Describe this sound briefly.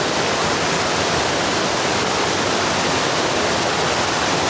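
Floodwater pouring over a weir and churning through the rapids below it: a steady, loud rush of water.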